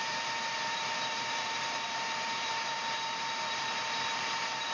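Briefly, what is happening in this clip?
Colchester lathe running under power while a ball-turning cutter cuts a copper bar.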